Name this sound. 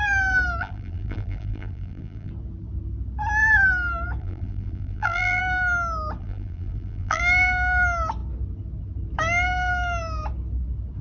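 kitten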